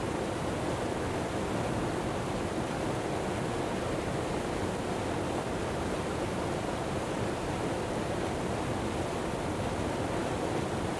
neoscenes: headwaters of the Rio Grande
CO, USA